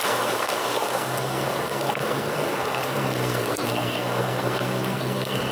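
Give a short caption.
Ocean waves washing onto the beach: a steady surf hiss.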